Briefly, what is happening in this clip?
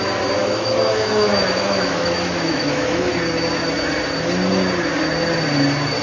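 Upright vacuum cleaner running while it is pushed over carpet: a steady high motor whine over the rush of air, with a lower hum that wavers up and down in pitch.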